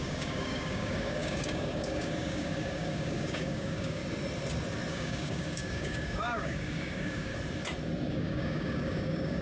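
Wind buffeting a camera microphone in open air, a steady rumble, with a faint steady hum behind it and a few light knocks as someone climbs up the aircraft into the open cockpit.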